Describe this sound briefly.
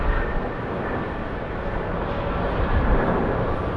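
Airbus A330 twin-engine airliner at takeoff power through its takeoff roll, lift-off and climb-out.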